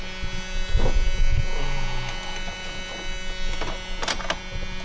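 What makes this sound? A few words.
truck engine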